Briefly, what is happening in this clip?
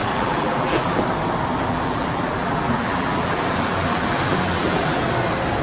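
Passing street traffic.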